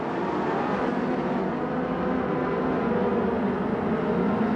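Four-cylinder engines of several USAC midget race cars running hard together on a dirt oval, a steady overlapping engine note.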